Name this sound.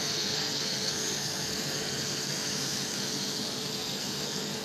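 toy drone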